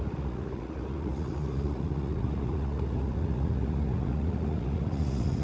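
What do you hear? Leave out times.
Renfe Class 599 diesel multiple unit running steadily with a low drone and a steady hum, growing gradually louder.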